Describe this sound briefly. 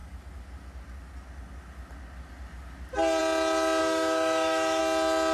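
Union Pacific diesel freight locomotive sounding its multi-chime air horn for the crossing.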